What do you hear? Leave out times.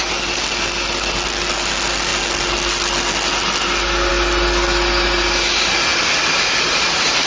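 Honda ST1300 Pan European's V4 engine pulling away and accelerating.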